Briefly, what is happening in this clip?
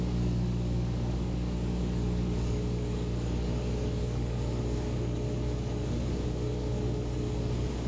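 Piston engine and propeller of a single-engine high-wing light aircraft, heard inside the cockpit as a loud, steady drone on approach to landing.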